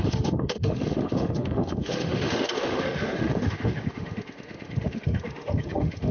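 Small fishing boat's engine running as the boat moves over choppy river water, with irregular knocks and splashes throughout.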